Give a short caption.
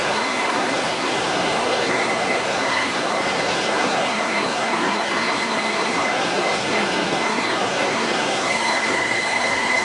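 Loud, steady machinery noise of a running ship's engine room, a dense even hiss with a steady high-pitched whine running through it.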